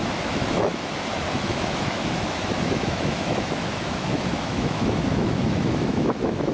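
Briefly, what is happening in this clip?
Ocean surf breaking steadily, with strong wind buffeting the microphone.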